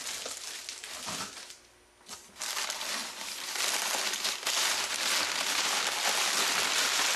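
Plastic bag and white packing paper crinkling and crumpling as they are pulled out of a cardboard box. The rustle is lighter at first and drops briefly near two seconds in, then runs loud and dense until near the end.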